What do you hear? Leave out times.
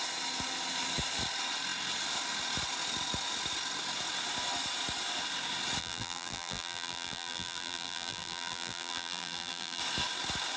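Disc cut-off saw cutting into concrete, running steadily under load with a high-pitched whine and grinding.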